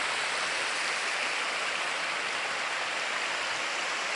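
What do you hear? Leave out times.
Steady rushing of glacial meltwater and a fast mountain river.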